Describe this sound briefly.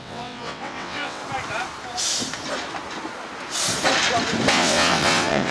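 Steam road roller running as it crawls across a small bridge towing a wooden living van.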